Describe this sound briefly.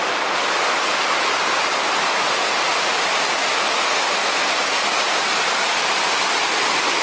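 Steady rush of flowing water from a jungle stream and its cascades, a constant hiss with no breaks.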